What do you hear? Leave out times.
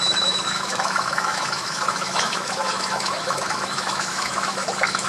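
Steady rush of running water, like a stream or weir.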